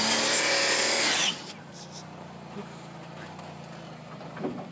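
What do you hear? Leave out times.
Car engine revving hard as its tyres spin on the trailer.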